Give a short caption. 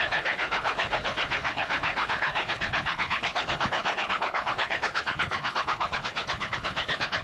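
Steam locomotive 3801, a New South Wales C38 class Pacific, working a passenger train towards the listener.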